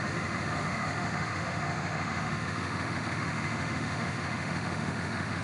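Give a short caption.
Scattered light crunches and clicks.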